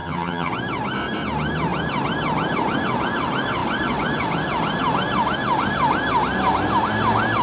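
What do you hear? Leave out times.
UK police car siren sounding in heavy traffic.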